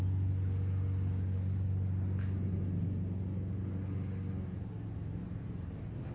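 Steady low hum of a running engine, easing off slightly about four and a half seconds in.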